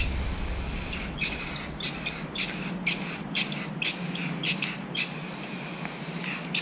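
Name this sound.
spray can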